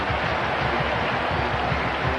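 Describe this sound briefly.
Large stadium crowd cheering and applauding, a steady roar celebrating the home team's touchdown.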